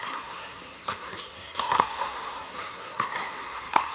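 Pickleball rally: paddles striking the plastic ball, sharp pocks about once a second with fainter taps between.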